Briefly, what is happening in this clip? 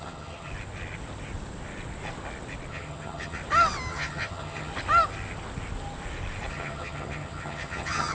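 Outdoor bird recording: a few loud single honks early on.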